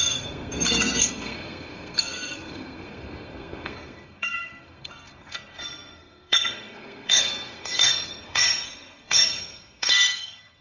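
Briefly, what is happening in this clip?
Steel bearing driver being struck to drive a bearing into the machined bore of a tiltrotator housing: ringing metal-on-metal blows. A few scattered strikes come first.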